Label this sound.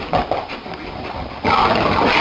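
dog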